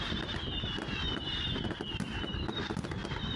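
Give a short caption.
Fireworks display: a rapid, continuous run of sharp bangs and crackles from bursting shells.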